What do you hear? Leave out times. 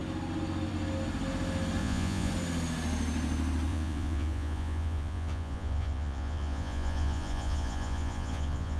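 Class 185 diesel multiple unit idling at the platform.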